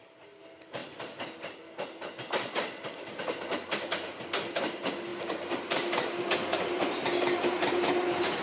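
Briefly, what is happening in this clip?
Seibu 4000 series electric train passing close by, its wheels clacking rapidly over the rail joints over a steady hum.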